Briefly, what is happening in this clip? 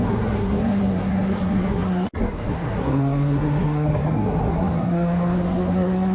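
Honda CBR 650F's inline-four engine running at steady revs with wind rush while riding.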